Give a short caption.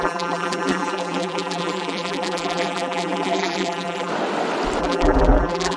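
Shallow river rushing and rippling over stones and gravel, steady throughout.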